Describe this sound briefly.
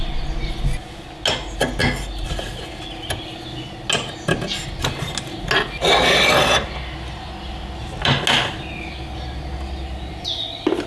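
Hands handling a Bosch GTM 12 JL mitre saw's fittings while it is switched off: scattered clicks, knocks and rubbing as its clamp knobs and metal fence are touched and adjusted, with a couple of longer rustling stretches. A faint steady hum lies underneath.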